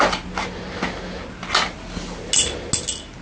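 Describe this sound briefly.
Wooden colored pencils being handled, clicking and clattering against each other and a cardboard pencil box in scattered light knocks.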